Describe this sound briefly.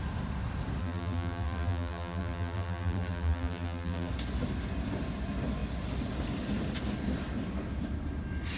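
Freight train passing close by: the low rumble of the diesel locomotives going by gives way to the rolling of double-stack container cars, slowly easing in loudness.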